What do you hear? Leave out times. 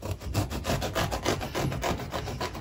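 Knife sawing back and forth through a loaf of multigrain bread on a wooden cutting board, in three runs of quick strokes with short pauses between.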